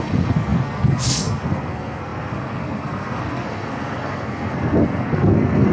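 Western Star 4900 vacuum truck's diesel engine idling, with a short hiss of released air about a second in. Wind buffets the microphone more strongly from about five seconds in.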